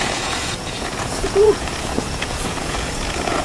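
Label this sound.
horse hooves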